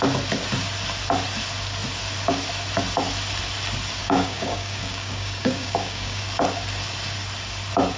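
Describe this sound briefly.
Shredded pork ham, onions and sausage sizzling in a frying pan, with a wooden spatula knocking and scraping against the pan as the food is stirred. The knocks come in quick clusters, with pauses between them, over a steady hiss of frying.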